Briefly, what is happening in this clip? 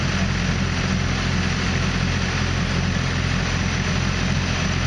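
Diesel locomotive engine idling: a loud, steady low hum that does not change.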